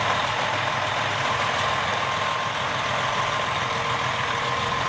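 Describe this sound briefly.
Detroit Diesel Series 60 12.7-litre inline-six turbo diesel of a Freightliner Columbia semi truck idling steadily, with a steady whine above the engine note.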